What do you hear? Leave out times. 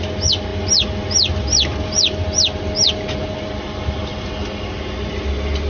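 Chick peeping.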